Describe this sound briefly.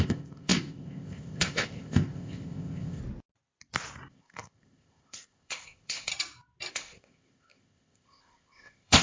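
Steel ammo box being handled: the lid, latch and box walls give a string of sharp metal clicks and clanks at irregular intervals.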